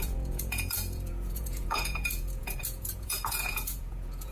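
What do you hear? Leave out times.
Bangles and a glass mixing bowl clinking in scattered sharp clicks as hands gather soft dough in the bowl.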